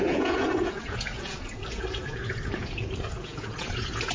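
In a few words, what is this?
coolant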